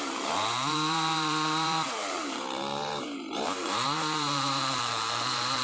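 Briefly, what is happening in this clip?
Two-stroke chainsaw cutting brush and palm fronds, revved up and down in repeated short bursts between drops back to idle.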